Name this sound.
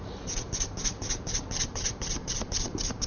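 nail buffer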